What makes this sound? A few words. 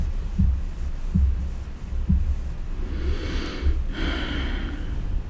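breathing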